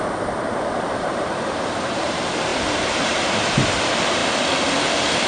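Steady rush of water spilling over a small rocky waterfall and weir in a river. A brief low thump about three and a half seconds in.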